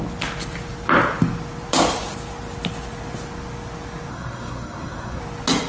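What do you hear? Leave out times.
Plastic squeeze bottle of Parkay margarine being squeezed over a cake, giving scattered sharp clicks and pops.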